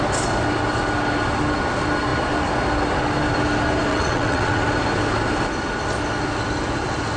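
Boeing 747-400's four turbofan engines running at taxi power as the jet rolls in: a steady rumbling roar with a few constant high whining tones.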